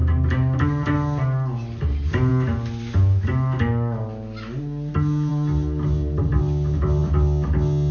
haus waldfrieden, alf - Alf, private concert, Haus Waldfrieden
excerpt from private concert at a vineyard above the river moselle, part of the concert series "bitte nicht fuettern" (i. e. do not feed) in private spaces. playing: dirk raulf, sax - hartmut kracht, bass - frank köllges, drums. recorded may 27, 2007.